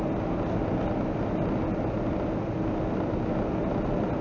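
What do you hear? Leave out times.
Heavy truck cruising at highway speed, heard from inside the cab: a steady drone of engine and road noise with a constant hum.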